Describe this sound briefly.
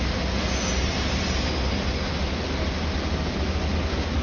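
Inside a GSRTC bus at highway speed in heavy rain: a steady loud rush of rain and tyre spray over a low engine and road rumble.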